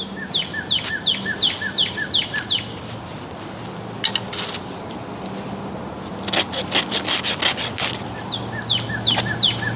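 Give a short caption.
A blade scraping over dry wood and a ferro rod in runs of quick rasping strokes.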